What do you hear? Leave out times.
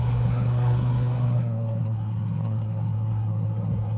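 A 1966 Chevrolet C10 pickup's engine and road noise heard from inside the cab while cruising at highway speed, a steady drone.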